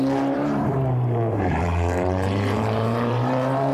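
Car engine held at high revs during a burnout, its pitch dipping briefly about one and a half seconds in, then climbing again.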